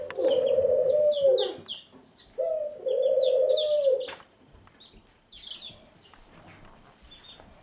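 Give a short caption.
Baby chicks peeping: many short, high chirps repeating throughout.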